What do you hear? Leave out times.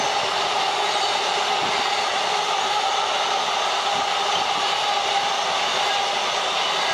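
Container freight train rolling past close by.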